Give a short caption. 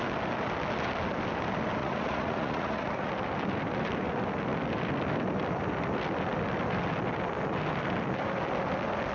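Motorcycle engine running at riding speed, its pitch rising and falling gently, under heavy wind noise on the microphone.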